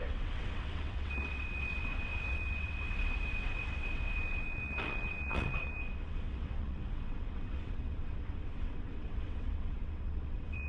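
Harbour ferry's engine running with a steady low drone under the hiss of the passage. A steady high-pitched beep sounds for several seconds from about one and a half seconds in and again near the end, with a single knock around five and a half seconds in.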